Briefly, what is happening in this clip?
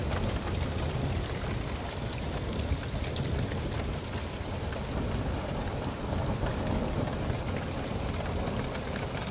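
Rain falling steadily in a thunderstorm, with thunder rumbling low underneath and swelling at times.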